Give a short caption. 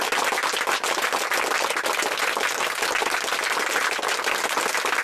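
A crowd applauding, many hands clapping at a steady level.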